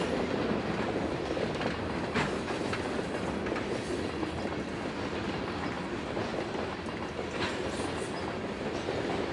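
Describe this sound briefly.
Reading & Northern coal hopper cars rolling past at close range: a steady rumble of wheels on rail, with occasional sharp clicks from the wheels over the rail joints.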